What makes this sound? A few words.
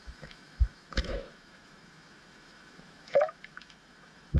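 underwater camera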